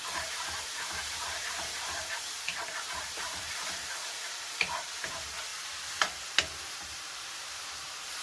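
Mushroom pieces sizzling in hot oil in a nonstick pan, steadily stirred with a wooden spatula, while they are just starting to give off their juice. A few sharp taps of the spatula on the pan stand out, one about five seconds in and two close together a little later.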